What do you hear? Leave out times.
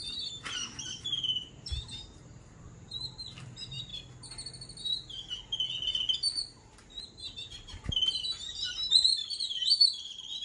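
A group of babblers, the 'seven sisters', calling almost without a break: many quick wavering chirps and chattering notes overlapping.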